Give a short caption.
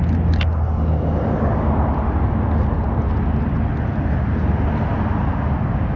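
Steady roar of traffic on a nearby highway.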